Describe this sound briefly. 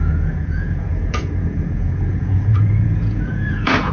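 Metal lock-picking tools being put down on and picked up from a wooden desk.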